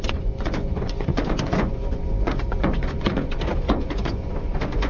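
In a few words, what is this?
hail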